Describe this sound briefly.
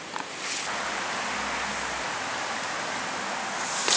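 Steady outdoor wind hiss with faint rustling of bramble leaves and a few brief taps and clicks as blackberries are picked by hand.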